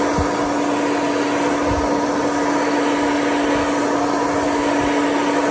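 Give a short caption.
Handheld hair dryer running steadily.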